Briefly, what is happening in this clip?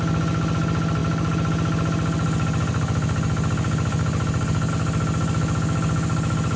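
Vertical band sawmill running steadily with a constant machine hum, its blade sawing lengthwise through a squared log.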